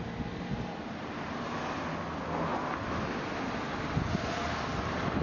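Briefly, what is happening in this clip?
Road traffic: a motor vehicle passing on the street.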